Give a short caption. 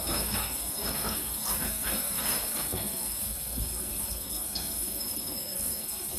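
A steady high hiss.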